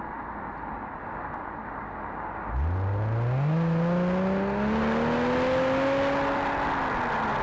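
Exhaust of a 2007 Subaru Outback 3.0R's EZ30 flat-six, heard from just behind the tailpipes while driving, over steady wind and road noise. About two and a half seconds in, the engine is opened up and its note rises steeply, then keeps climbing more slowly for about four seconds before easing off and falling near the end.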